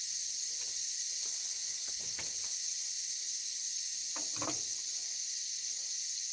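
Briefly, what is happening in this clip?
Steady high-pitched drone of insects.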